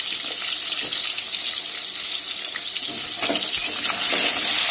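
Potato chunks sizzling as they fry in hot oil in an aluminium kadai, with a metal spatula scraping and turning them about three seconds in; the sizzle grows louder near the end.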